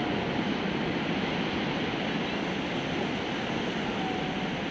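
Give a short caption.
Ocean surf breaking on a beach: a steady rush of waves that swells gently now and then.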